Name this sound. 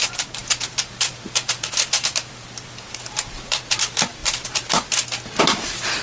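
Rubik's Cube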